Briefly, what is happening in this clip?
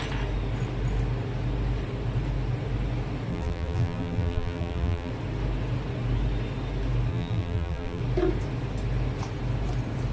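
A steady low hum.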